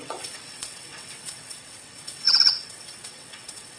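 Crushed garlic frying quietly in oil, with a faint sizzle and a few small pops. About two and a half seconds in comes a brief, high chirping call of a few quick notes.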